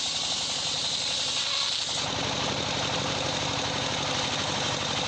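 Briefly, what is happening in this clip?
A large bench-mounted circular saw ripping a teak log lengthwise: a steady loud machine drone with the rasp of the blade cutting through the wood.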